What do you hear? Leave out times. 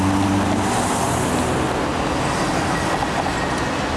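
Road traffic.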